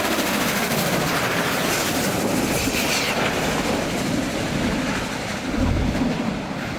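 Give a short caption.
A steam-hauled train, double-headed by South African class 15F and 25NC steam locomotives, rushes close past with its carriages clattering over the rails. After a sudden drop, the train is heard again further off, working hard and growing steadily louder as it approaches.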